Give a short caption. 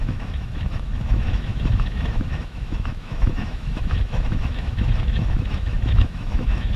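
Wind buffeting an action camera's microphone on an exposed coast: a low, irregular rumble that rises and falls with the gusts.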